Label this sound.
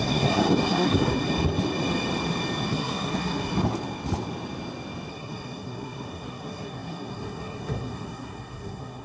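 tram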